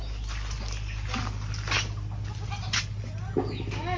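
A few faint, short animal calls among light clicks, over a steady low hum.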